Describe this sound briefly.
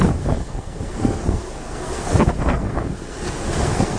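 Wind buffeting the microphone in irregular gusts over the wash of the open sea.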